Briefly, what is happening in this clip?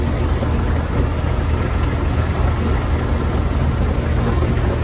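Water running steadily from a pump-style dispensing nozzle into a plastic water can, over a low steady hum.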